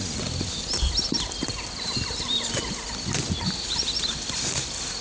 Soundscapes > Nature
Moutons Chateau Matin
2 sheeps and 2 lambs walking and grazing in a little field in the morning, in the village of Chateau, Bourgogne, France. Crickets and many birds. Neighbours making car noises, before their children go to school. Some distant car. At 1/2 of the recording, one of the sheeps gets really close to the microphones. Recorded on may 26th 2025, 2xEM272 microphones in ~1m wide AB stereo.
grass, village, grazing, lamb